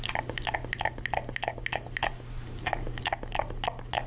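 Wet mouth sounds (lip smacks and tongue clicks) made through a cardboard tube held close to a microphone. They come in quick, irregular succession, several a second.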